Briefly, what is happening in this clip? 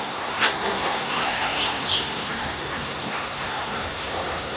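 Ambient background.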